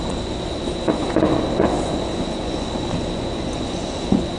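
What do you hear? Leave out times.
Distant firecrackers going off.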